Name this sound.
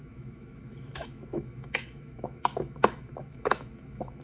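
plastic bottle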